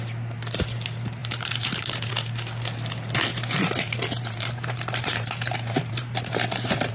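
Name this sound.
foil wrapper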